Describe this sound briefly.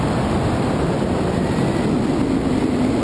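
Wind rushing over an action camera's microphone mounted on the wing of a hang glider in flight: a loud, steady, unbroken rush.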